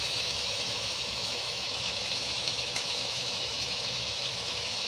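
Chicken pieces frying in ghee in a wide pan on a gas stove: a steady, even sizzle with a low hum underneath.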